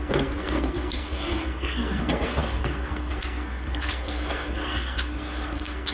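Cooked crab shells clicking and cracking as fingers pick through a plate of small crabs and break one open, with scattered sharp crunches and a few louder cracks.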